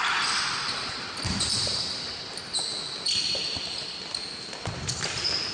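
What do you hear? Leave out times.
Futsal ball being kicked and bouncing, with players' shoes squeaking on the hard court, echoing in a large sports hall.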